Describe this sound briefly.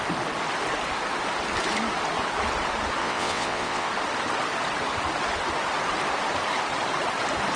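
Shallow river running steadily over a stony bed, a constant rushing hiss.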